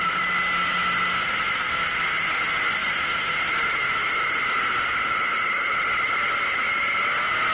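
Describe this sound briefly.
Motorcycle engine running under way, heard from onboard, its pitch stepping up and down several times with throttle and gear changes. Heavy wind rush and a steady high whistle lie over it.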